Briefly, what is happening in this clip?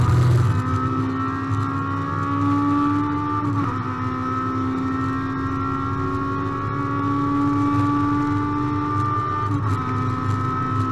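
Proton Iriz R3 race car's 1.6-litre naturally aspirated Campro four-cylinder engine heard from inside the cabin, pulling hard at full throttle with its pitch climbing steadily.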